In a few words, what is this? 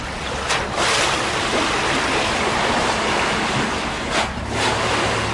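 waves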